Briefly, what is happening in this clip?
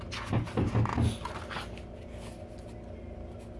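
Pages of a glossy photobook being turned by hand.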